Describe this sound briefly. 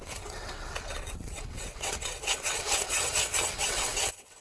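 Hacksaw cutting through a thick aluminium lens-mount adapter in rapid rasping back-and-forth strokes.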